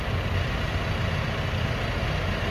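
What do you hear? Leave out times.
John Deere 310SK backhoe loader's diesel engine idling steadily.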